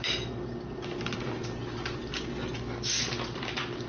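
A plastic bottle of carbonated Pepsi being opened: a short, sharp hiss of escaping gas about three seconds in as the cap is twisted off. Two sharp clicks come shortly after the start.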